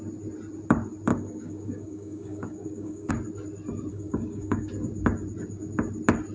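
Chalk writing on a chalkboard: irregular sharp taps as the chalk strikes the board, a dozen or so spaced unevenly, with faint scratching between them. A steady low hum runs underneath.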